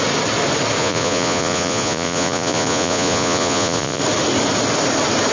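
Steady rushing roar of a tiered waterfall cascading into a pool.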